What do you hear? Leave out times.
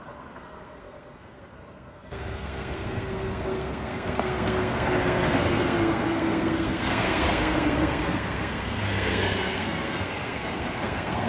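Highway traffic with buses passing close by, each pass swelling and fading; early on, one engine note drops in pitch as a vehicle goes past.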